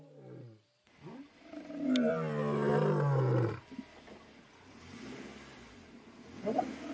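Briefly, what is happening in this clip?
Male lion roaring.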